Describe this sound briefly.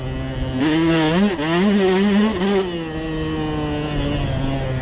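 Dirt bike engine being ridden hard, its revs climbing and dropping over and over as the throttle is opened and rolled off, with a few brief dips where the throttle closes.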